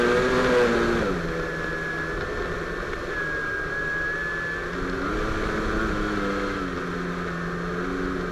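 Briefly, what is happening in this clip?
Electric motor and propeller of a quarter-scale radio-controlled J3 Cub in flight, picked up by a camera on the airframe: a loud, steady whine and hum.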